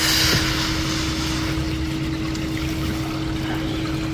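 Steady low hum with one constant tone, under a continuous trickle of water from running koi pond equipment. The water sounds a little brighter in the first second.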